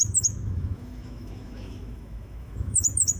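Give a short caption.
Scarlet-backed flowerpecker calling: two quick runs of about eight very high, thin notes, each a fast downward slur.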